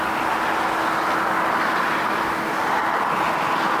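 Jet engines of a Boeing 737 taxiing: a steady rushing hiss with a constant low tone underneath.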